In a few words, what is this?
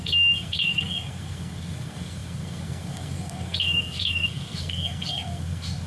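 bird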